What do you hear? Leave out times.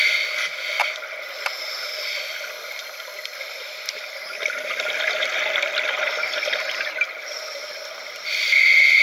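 Scuba diver breathing through a regulator underwater.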